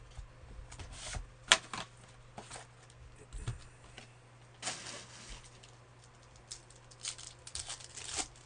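Plastic shrink wrap torn and crinkled off a trading-card box, then the box opened and its cards handled, in short irregular bursts of crackling and rustling over a steady low hum.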